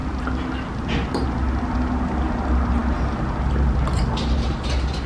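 A metal fork clicks against a ceramic bowl twice while scooping pasta salad, then close-up wet chewing and mouth sounds start after a bite is taken. A low steady hum sits underneath.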